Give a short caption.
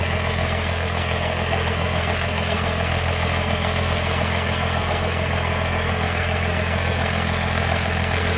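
An engine running steadily at idle, an unbroken low drone.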